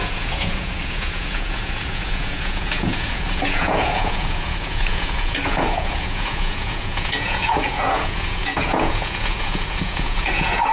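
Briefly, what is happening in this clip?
Chicken curry sizzling steadily in a steel pot. A spoon scrapes and clacks against the pot at irregular moments as the dish is stirred.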